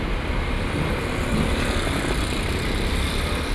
Tianjin Road, Shanghai - Noise on the road
Construction site sounds, Traffic Sound, Binaural recording, Zoom H6+ Soundman OKM II
Shanghai, China